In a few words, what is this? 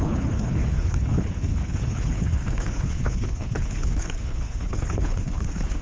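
mountain bike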